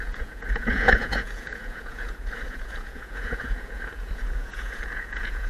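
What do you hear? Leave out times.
Ice skate blades scraping and carving on a downhill ice track, heard close up from a camera worn by the skater at speed, with a steady low rumble of wind on the microphone. A few short, sharp knocks stand out.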